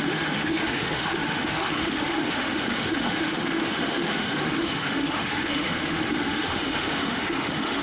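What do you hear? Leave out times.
A steady, unbroken rush of flowing water, like a nearby stream.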